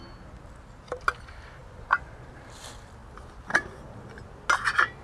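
Aluminium cooking pot lids clinking and tapping against the pots as they are handled: several sharp light metal clicks, with a quick cluster of three near the end.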